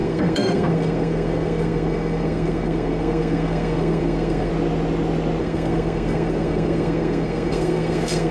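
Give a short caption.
Steady hum of an air scrubber running in the next room. Scattered rustles and snaps come from plastic sheeting being pulled off a cinderblock wall.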